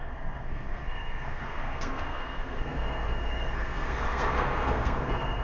Indooroopilly Bridge, Brisbane (Walter Taylor)